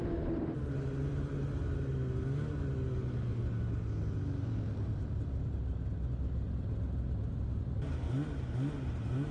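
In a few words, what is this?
snowmobile engine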